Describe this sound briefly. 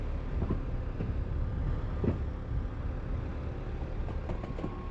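A steady engine running at idle.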